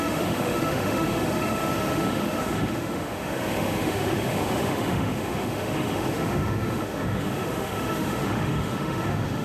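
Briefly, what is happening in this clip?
Helicopter in flight heard from inside the cabin: a loud, steady rotor and engine rumble with a thin, steady high whine above it.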